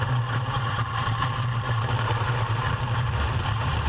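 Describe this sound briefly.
Ice yacht sailing fast over the ice: a steady low rumble and hiss from its steel runners on the ice and the rushing wind, picked up on the hull.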